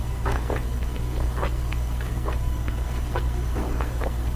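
A person swallowing water in gulps from a plastic bottle, picked up close by a lapel mic: a run of soft gulps, roughly two a second, over a steady low hum.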